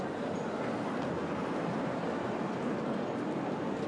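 Busy city street ambience: a steady wash of nearby road traffic with a crowd of pedestrians crossing.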